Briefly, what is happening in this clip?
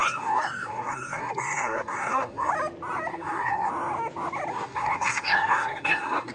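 English bulldog puppies whimpering and whining in short, high, wavering cries that come in bunches.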